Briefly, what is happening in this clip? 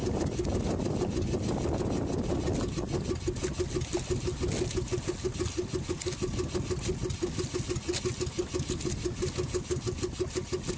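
Small engine of an outrigger fishing boat running steadily with a fast, even putter.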